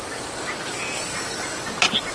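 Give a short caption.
Game pieces knocked down on a board.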